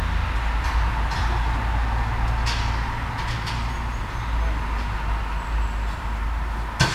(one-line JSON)
{"title": "all the mornings of the ... - jul 27 2013 saturday 07:42", "date": "2013-07-27 07:42:00", "latitude": "46.56", "longitude": "15.65", "altitude": "285", "timezone": "Europe/Ljubljana"}